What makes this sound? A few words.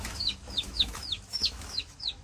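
chick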